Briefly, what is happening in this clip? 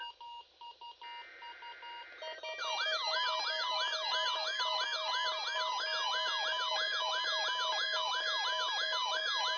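NOAA weather alert radios receiving a Required Weekly Test: a short buzzing SAME data burst and a few short tones.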